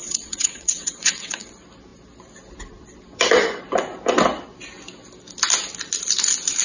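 Dried bay leaves being crumbled by hand: three short bursts of crisp crackling with pauses between.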